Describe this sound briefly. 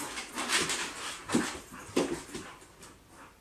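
A boxer and a pit bull puppy play-fighting, making many short vocal sounds mixed with paws and claws on a wooden floor.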